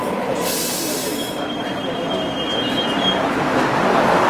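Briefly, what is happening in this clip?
A Hong Kong Light Rail car rolls past close by with a steady rumble.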